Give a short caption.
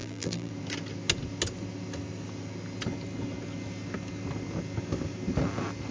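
Cockpit switches clicking one after another on a Beechcraft King Air 90's panel.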